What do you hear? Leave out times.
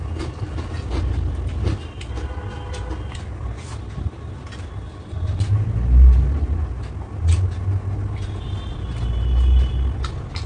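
Eating by hand: rice and curry being mixed and chewed, with many small wet clicks and smacks.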